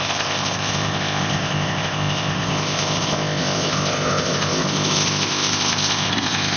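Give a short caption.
Moki four-stroke radial engines of large-scale RC AT-6 Texan models running steadily on the runway, growing gradually louder.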